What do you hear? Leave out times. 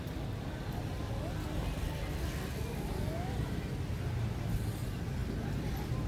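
Busy street-market ambience: a steady low rumble of motorbike traffic, with people talking.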